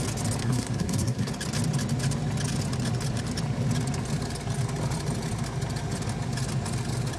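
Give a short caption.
A Cessna's single piston engine and propeller running steadily as the plane rolls on the ground after landing, heard inside the cockpit as a loud, even drone with rushing noise over it.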